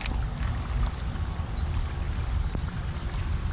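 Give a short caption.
Summer riverside ambience: a steady high-pitched insect drone, with a few light clicks and faint short chirps over a low rumble.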